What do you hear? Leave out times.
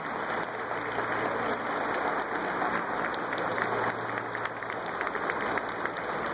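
A large seated audience applauding, a steady, dense patter of many hands clapping.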